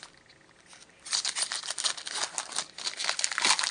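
A trading card pack's shiny wrapper being slit and torn open by hand. After about a second of quiet, a dense run of crackling and rustling begins and continues.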